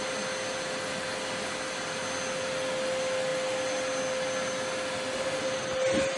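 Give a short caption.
Vacuum cleaner running with a steady whine while its hose nozzle sucks at a long-haired cat's fur.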